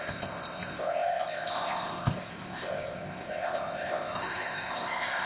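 Basketball game on a hardwood gym floor: the ball bouncing a few times and brief high sneaker squeaks, with players' and spectators' voices calling out over them in the echoing hall.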